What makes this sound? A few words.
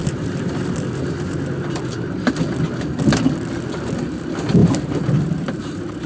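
off-road vehicle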